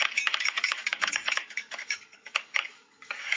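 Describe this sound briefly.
Two steel spatulas chopping and scraping cookie and brownie pieces on a stainless-steel ice-cream-roll plate.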